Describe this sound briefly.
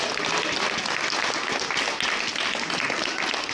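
A small group applauding.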